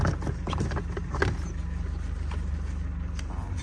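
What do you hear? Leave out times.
Side-by-side utility vehicle's engine idling steadily, with scattered light clicks and knocks of things being handled in the cab.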